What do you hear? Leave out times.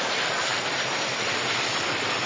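A train running past.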